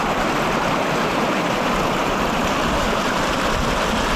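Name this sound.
stream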